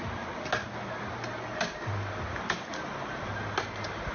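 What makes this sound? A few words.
clicks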